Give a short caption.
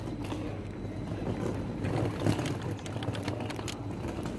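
Wheels of a rolling suitcase trundling over a station platform's paving, a rough rumble broken by many sharp clicks and knocks.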